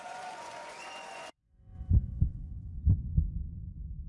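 Audience applause with whistles that cuts off abruptly about one and a half seconds in. Then an end-card sound of deep double thumps like a heartbeat, two pairs about a second apart, over a low hum.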